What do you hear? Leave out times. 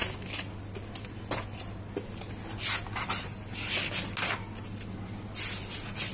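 Pages of a thick paperback book being flipped by hand: a series of quick, irregular paper swishes and rustles.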